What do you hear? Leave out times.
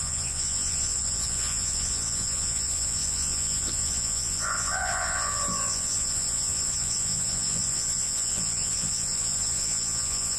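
Insects droning steadily at a high pitch.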